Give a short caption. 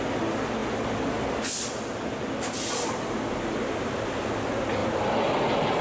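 Automatic drum-filling machine at work: a steady loud mechanical running noise.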